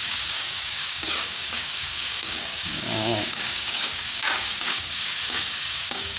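Pork, garlic and onion sizzling steadily as they sauté in oil in a wide metal wok, the dry browning stage before any water is added. A few knocks of a utensil against the pan are heard as the meat is stirred.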